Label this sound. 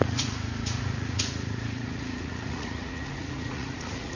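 scrubbing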